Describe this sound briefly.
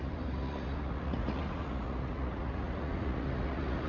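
Shipyard ambience: a steady low machinery hum under a wash of outdoor noise.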